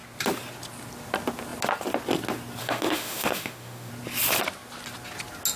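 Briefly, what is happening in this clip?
A run of hockey shots with an Easton EQ50 composite stick.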